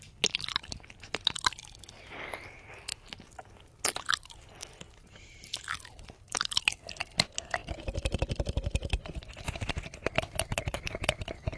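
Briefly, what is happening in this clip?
Close ASMR 'ear eating' mouth sounds on a 3Dio binaural microphone's silicone ear.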